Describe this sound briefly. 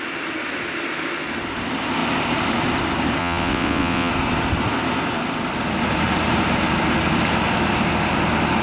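Fendt 930 Vario TMS tractor with its MAN engine running steadily while its Franzosi manure spreader flings sludge.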